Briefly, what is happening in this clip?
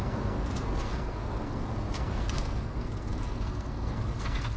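Delivery step van driving, its engine and road noise heard from inside the cab, with scattered clicks and rattles.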